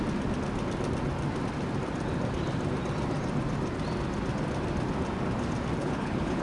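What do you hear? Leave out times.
Outdoor unit of an LG system air conditioner running with its condenser fan turning: a steady rumble and rush of air that holds even.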